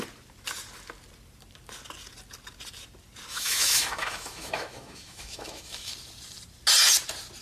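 Pocket knife's flat-ground blade slicing through paper in two cuts: a longer, softer slice about halfway through and a short, sharper one near the end, testing its edge.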